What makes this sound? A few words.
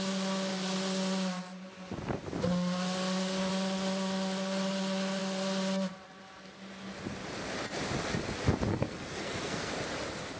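steam whistle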